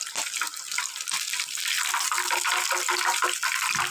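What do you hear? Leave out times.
Masala-coated fish deep-frying in hot ghee.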